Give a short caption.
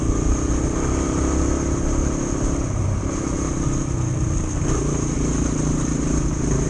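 Yamaha TT-R125 dirt bike's single-cylinder four-stroke engine running under way on a dirt road, heard from the bike itself.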